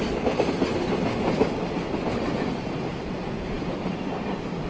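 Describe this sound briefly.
JR Freight Koki container flat wagons rolling past on the rails, wheels clicking repeatedly over rail joints.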